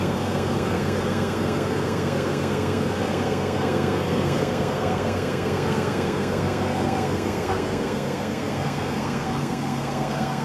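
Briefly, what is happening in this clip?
Electric inflator blower running steadily with a constant fan rush and hum as it blows air into an inflatable spray booth.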